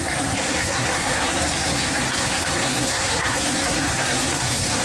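A poori deep-frying in hot oil in a steel kadhai, the oil sizzling steadily with many small crackles.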